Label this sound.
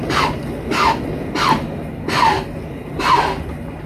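model train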